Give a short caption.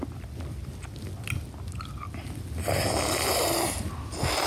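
A boy breathing softly and close into a phone's microphone.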